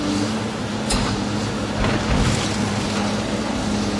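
Hydraulic excavator's diesel engine running steadily under load as its bucket and thumb tear into a brick wall. Brick and masonry crack and crash about a second in and again around two seconds in.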